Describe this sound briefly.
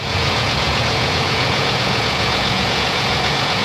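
Tractor-trailer's diesel engine idling close by, a loud, steady low hum over street noise. It grows somewhat quieter a little past the three-quarter mark.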